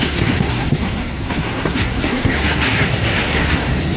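Hoofbeats of a young horse moving around a sand arena on a lunge line, with a few sharper strikes about half a second apart in the first second, then softer, uneven ones.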